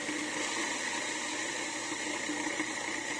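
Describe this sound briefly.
Cuisinart Pro Classic food processor running steadily, its blade chopping raw cauliflower and parsnip pieces.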